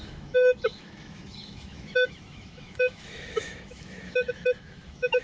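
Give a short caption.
Handheld metal detector giving short beeping target tones as its coil sweeps over sand: about a dozen brief beeps at irregular intervals, several in quick pairs, each one the sign of buried metal under the coil.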